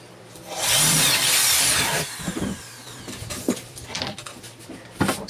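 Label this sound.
cordless drill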